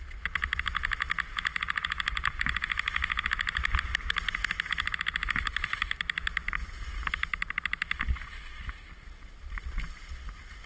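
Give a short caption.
Alpine skis running and scraping over hard-packed snow.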